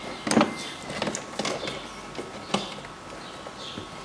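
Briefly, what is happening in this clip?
Plastic clicks, knocks and scrapes of an Audi Q7's air filter housing lid being worked loose and lifted by hand. There are many irregular taps and a few heavier knocks.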